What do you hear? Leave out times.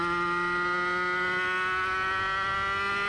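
Kreidler Van Veen 50cc racing motorcycle's two-stroke single-cylinder engine at high revs under full acceleration, its pitch climbing steadily.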